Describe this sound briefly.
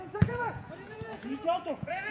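Shouts and calls from several men on a mini-football pitch, voices overlapping.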